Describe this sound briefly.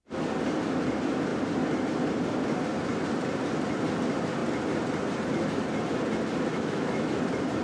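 A 500 lb Nazel self-contained air hammer running with a steady mechanical rumble as its built-in compressor works.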